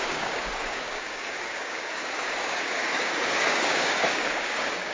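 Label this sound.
waves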